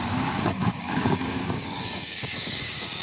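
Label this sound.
bench grinder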